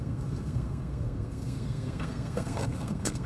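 Steady low outdoor background hum, with a few short scuffs and a brief rustle near the end.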